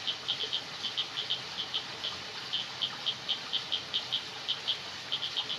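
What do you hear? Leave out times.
Night chorus of frogs and insects.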